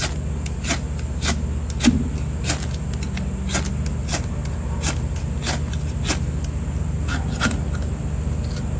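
Spine of a Victorinox Swiss Army knife's saw blade scraped repeatedly down a mini ferrocerium rod: about fifteen short, sharp scrapes, one every half second or so, with one heavier stroke about two seconds in. A steady low hum runs underneath.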